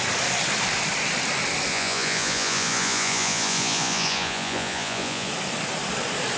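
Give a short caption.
Overflow from a full lake pouring over a stone weir: a steady rush of falling and churning water.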